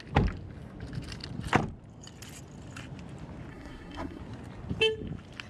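Two car doors shut with heavy thuds, a little over a second apart, among keys jangling; near the end a short single horn chirp sounds as the car is locked with the key fob.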